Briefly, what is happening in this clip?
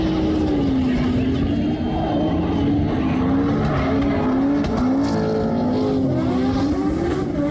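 Drift cars' engines revving hard and falling back over and over as the cars slide sideways, with tyre squeal under them. The engine note swoops up and down the whole time.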